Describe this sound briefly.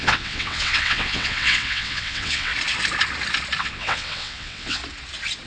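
Wind buffeting the microphone over water sloshing against a small boat's hull.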